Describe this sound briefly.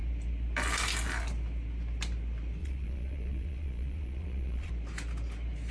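A Sphynx cat's paws scrabbling against a plastic laundry basket.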